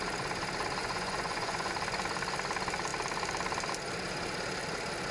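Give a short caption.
Audi 3.0 TFSI V6 engine idling after a cold start, with a fast rattle that comes and goes. The owner suspects a failing upper driver's-side cam chain tensioner.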